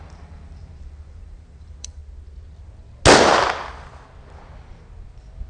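A single pistol shot from an FN Model 1910/22 firing 7.65 mm (.32 ACP): one sharp crack about three seconds in that dies away over about a second.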